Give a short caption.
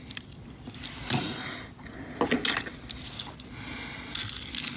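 Light clicks and clatter of small die-cast metal toy trucks being handled and swapped in the hand.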